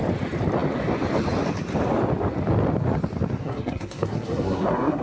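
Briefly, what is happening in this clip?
Wind buffeting the microphone of a phone carried on a moving motorcycle, a loud, unsteady rush mixed with road and traffic noise.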